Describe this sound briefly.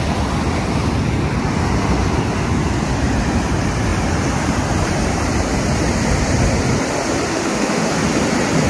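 Rain-swollen small river rushing through a narrow concrete channel under a road, churning into white water: a steady, loud rushing noise of floodwater after heavy rain.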